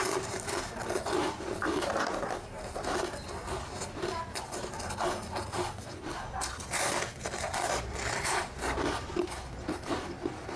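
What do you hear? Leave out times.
Soft, powdery frozen ice chunks being bitten and chewed: a run of irregular crisp crunches.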